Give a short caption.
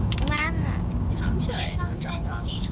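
Passenger car cabin noise while driving: a steady low rumble of road and engine noise.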